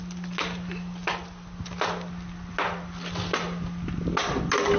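A hammer striking the wooden formwork boards of a window opening, knocking them loose: a series of sharp knocks about every three-quarters of a second, three in quick succession near the end. A steady low hum runs underneath.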